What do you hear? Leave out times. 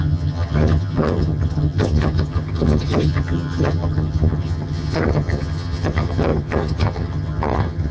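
Wet nylon cast net being handled and picked over for fish on a boat deck: irregular clicks and rustles, over a steady low hum of the boat's engine.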